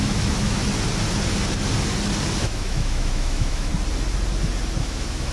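Loud, steady rush of a waterfall pouring into a pool. About two seconds in, it changes to a duller, steadier rush of water with a few soft knocks.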